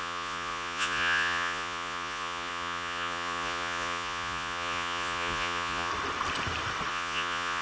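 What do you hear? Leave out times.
River water flowing steadily past the wading angler, a continuous rush, with a few sharp clicks near the microphone.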